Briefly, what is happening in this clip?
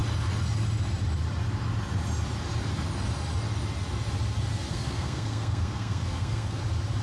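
Double-stack intermodal freight train rolling past, a steady low rumble of wheels and cars on the rails.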